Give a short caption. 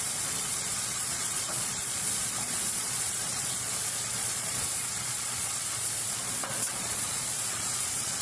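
Automatic edge banding machine line running: a steady, loud, hiss-like machinery noise with a thin high whine.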